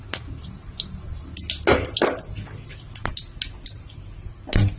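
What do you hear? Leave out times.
Whole spices (bay leaf, black cardamom, cumin seeds) crackling as they temper in hot oil in a metal pot: scattered sharp crackles and clicks.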